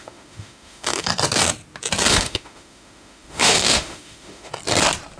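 Woven foundation fabric being pulled off the gripper teeth of a punch needle frame, with four short ripping pulls about a second apart.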